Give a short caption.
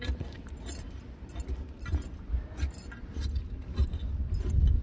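Light metal clinks and scrapes from a metal rod knocking against a lidded metal cooking pot set in the ashes at the bottom of a tandoor, over an uneven low rumble.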